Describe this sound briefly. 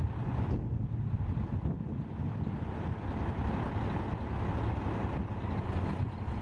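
2000 Volvo front-loader garbage truck's diesel engine running as the hydraulic front forks lower the container from over the cab and the truck moves off. Scattered clanks and knocks come from the arms and container.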